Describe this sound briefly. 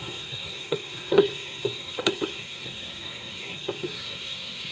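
Refrigerant gas hissing out of a refrigerator's cut copper suction pipe at the compressor, with a string of light metallic clicks and taps from a hand tool on the tubing.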